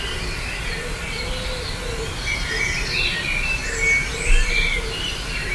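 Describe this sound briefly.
Dawn chorus: many songbirds singing at once in quick, overlapping chirps and trills, over a steady low hum.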